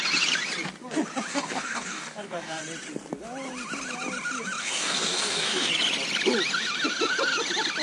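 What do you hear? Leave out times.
Electric motor and gears of a scale RC rock crawler whining, rising and falling in pitch in spurts as the throttle is worked on a hill climb, with a few pauses.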